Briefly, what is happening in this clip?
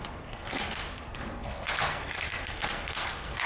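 Wheat dough being kneaded by hand in a stainless-steel bowl.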